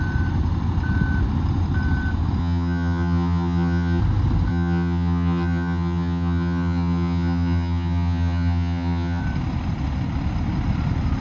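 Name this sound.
wheel loader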